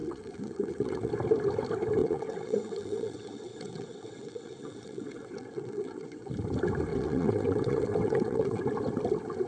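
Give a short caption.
Scuba diver breathing through a regulator underwater.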